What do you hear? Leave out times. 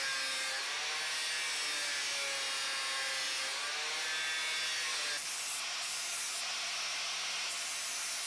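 Angle grinder with an abrasive cut-off disc cutting through a chrome-plated steel bar: a loud, steady whine with a grinding hiss.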